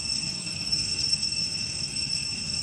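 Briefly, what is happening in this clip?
Cicadas droning in a steady, loud, high-pitched chorus, with a low, even rumble underneath.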